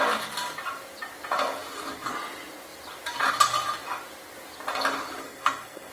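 Helicoil insertion tool being turned by hand to wind a coiled-wire thread insert into a freshly tapped oil-pan drain hole: light metallic scraping and clinking in about five short bouts, a second or two apart.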